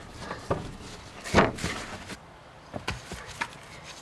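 Footsteps and scattered knocks of a person moving along a wooden fence and among trees, with one loud thump about one and a half seconds in.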